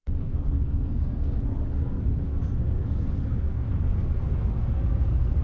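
Intercity coach on the road at speed: a steady low rumble of engine and tyres, starting just after a sudden cut.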